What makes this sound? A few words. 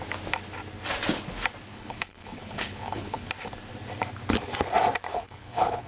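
handling noise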